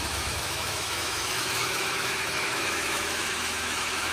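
A machine running steadily: a constant low hum with a hiss over it.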